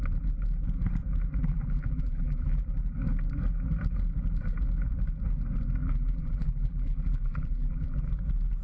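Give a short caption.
Steady rumble and rush of a mountain bike ride on a dirt trail, picked up by the rider's camera: wind buffeting the microphone and tyres rolling over the ground, with scattered clicks and rattles from bumps.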